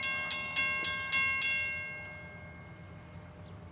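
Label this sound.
crossing bell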